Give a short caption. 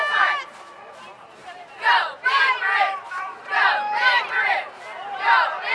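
Crowd voices at a football game: spectators and sideline players talking and shouting over each other, with no clear words.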